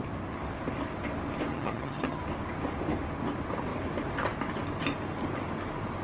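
Soft mochi rice cake being stretched and pulled between fingers: faint, scattered sticky clicks and squishes, a couple slightly louder past the middle.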